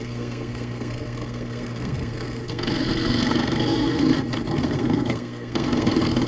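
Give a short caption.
Steady mechanical whirring and clattering, like a small motor-driven machine.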